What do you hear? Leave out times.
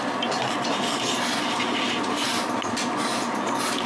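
Pet rat nibbling a piece of pancake and shuffling on fleece bedding: faint rustling and small ticks over a steady hiss.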